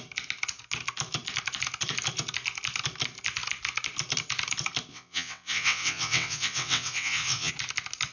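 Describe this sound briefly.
Fast, continuous typing on an E-DRA EK361W 61-key mechanical keyboard. The first part is on Outemu Red linear switches.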